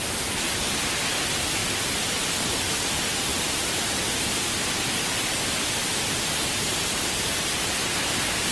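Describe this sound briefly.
Freefall wind noise from skydiving: a loud, steady rush of air on the microphone.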